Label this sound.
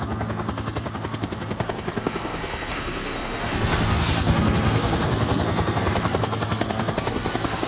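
helicopter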